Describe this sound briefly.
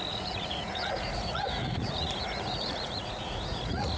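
Songbirds twittering continuously, a quick run of short high chirps and trills with a few lower calls among them.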